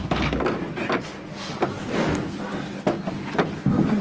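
Press-room bustle as someone sits down at a table of microphones: scattered knocks and clicks of handling and furniture, with murmured voices in the room.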